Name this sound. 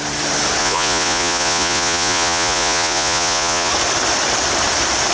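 river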